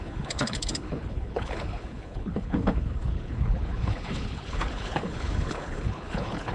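Wind buffeting the microphone over the steady run of a boat and the wash of water. About half a second in there is a short burst of rapid clicking.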